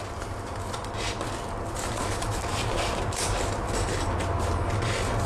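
Freshly baked pizza being handled: scattered crisp crackles and clicks from the hot crust, growing more frequent from about halfway through, over a steady low hum.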